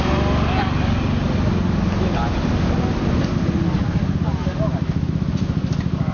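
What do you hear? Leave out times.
Street traffic with motorcycles running past, under a steady low rumble, with indistinct voices talking nearby.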